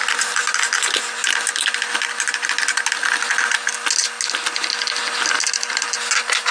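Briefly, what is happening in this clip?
Sped-up clatter of a Sharper Image iPulse jukebox being taken apart: a Phillips screwdriver turning out screws and the hollow plastic case being handled and rattled, a dense stream of quick clicks and knocks. A faint steady tone runs underneath.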